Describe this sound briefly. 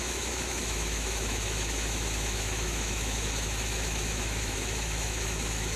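Steady rush of a muddy, fast-flowing stream, with a deep low rumble underneath.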